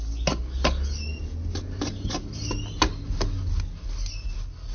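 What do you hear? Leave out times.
Hand work on a metal moulding box of greensand: a metal bar scraped and knocked against the flask, giving many sharp clicks and scrapes.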